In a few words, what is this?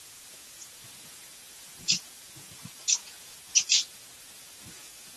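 click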